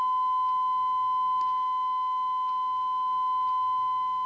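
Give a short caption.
Steady 1 kHz sine test tone passed through a wah pedal circuit's yellow Fasel 500 mH inductor, with faint overtones. Its loudness wavers only slightly as a strong magnet is held against the inductor's ferrite core: a subtle attenuation.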